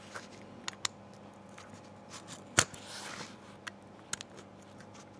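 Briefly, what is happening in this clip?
Scattered sharp metal clicks, taps and short scrapes as the worn ball joint of an old anti-roll bar link is taken apart by hand on a concrete floor.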